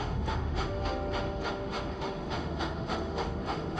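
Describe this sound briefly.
Large-scale model steam train running along its track, with a fast, even clicking and a low rumble.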